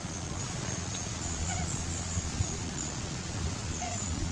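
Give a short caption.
Outdoor ambience: a steady high-pitched drone, a few short faint squeaky calls and a low rumble.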